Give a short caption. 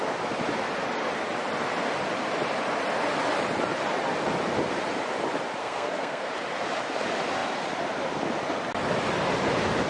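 Ocean surf breaking against and washing over a rocky shoreline.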